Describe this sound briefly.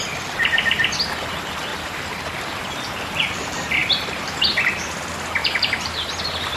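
Small birds chirping and singing in short trills, scattered all through, over a faint steady hiss.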